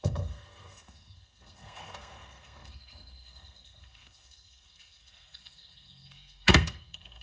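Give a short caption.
Household handling sounds: three sharp knocks.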